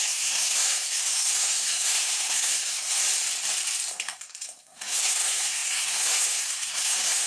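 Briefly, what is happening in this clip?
Dried beans rattling and tumbling inside the plastic drum of a Bruder Scania R-Series toy cement mixer as the drum is turned by hand, spilling out down the chute as pretend concrete.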